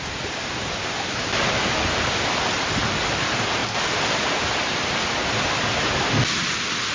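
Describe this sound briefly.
Heavy rain in a thunderstorm with strong wind: a dense, steady hiss of rain that swells and eases.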